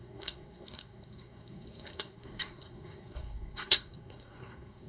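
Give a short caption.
Close-miked eating sounds of glazed ribs and oxtails taken by hand off the bone: irregular wet chewing and biting clicks and smacks.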